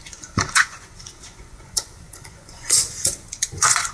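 Scattered small clicks and crinkles of packaging tape tabs being peeled off the plastic casing of a cutting machine, the sharpest about three seconds in and again near the end.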